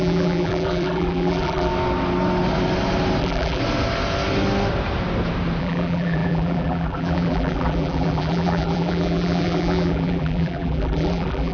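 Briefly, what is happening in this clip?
Race car engine running hard on track over steady wind and road noise.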